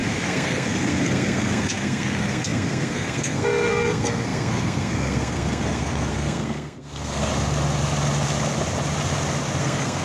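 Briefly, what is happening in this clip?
Fountain jets splashing into a basin, a steady rush of falling water.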